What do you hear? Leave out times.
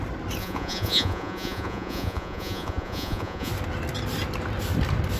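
Indian ringneck parakeets giving a few short, scattered calls.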